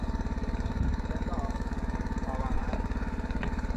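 A small engine running steadily with a fast, even chugging beat, with two sharp knocks, one about a second in and one near the end.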